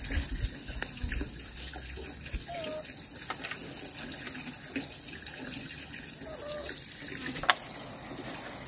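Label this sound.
water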